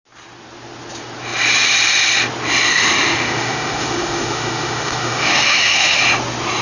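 A sleeping child's breathing: a few faint, noisy breaths, a pair about one and a half to two and a half seconds in and another about five and a half seconds in, over a faint steady hum.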